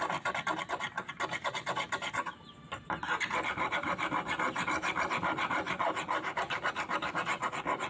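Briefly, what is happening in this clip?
Hand file rasping across a steel scissor blade in quick back-and-forth strokes, in three runs broken by short pauses.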